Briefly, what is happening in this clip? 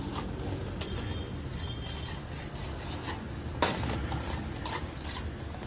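Chicken karahi sizzling and bubbling in a large steel karahi wok while a flat metal spatula stirs it, scraping and clicking against the pan.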